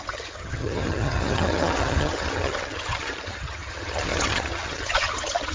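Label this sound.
sea waves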